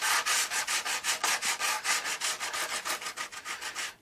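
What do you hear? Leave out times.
Coarse 40-grit sandpaper rubbed back and forth in quick, steady strokes over a cured filler fillet at the wing root of a balsa model airplane, knocking down the high spots.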